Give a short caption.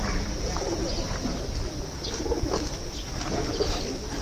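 Birds cooing faintly over a steady outdoor background hiss, with a few light ticks.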